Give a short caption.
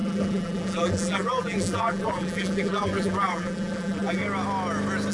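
Koenigsegg Agera R's twin-turbo V8 heard from inside the cabin: a steady drone at cruise.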